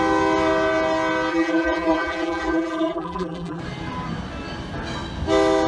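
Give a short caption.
Diesel switcher locomotive sounding its air horn in the grade-crossing pattern, long, long, short, long, as it pulls a passenger train out.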